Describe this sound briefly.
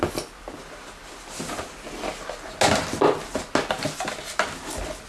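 Paper and cardboard rustling as a folded parts sheet is pulled from a reel's cardboard box.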